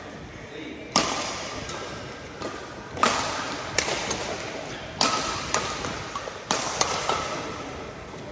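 Badminton rackets striking the shuttlecock in a rally: about eight sharp hits at irregular intervals, each ringing briefly in the large hall.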